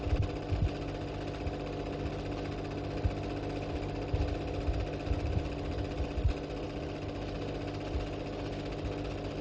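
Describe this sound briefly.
A steady droning hum made of several held tones, with irregular low knocks and thumps scattered through it.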